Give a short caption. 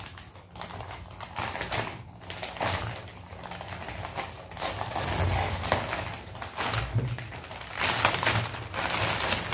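Parcel packaging rustling and crinkling in irregular bursts as the parcel is opened and its contents handled.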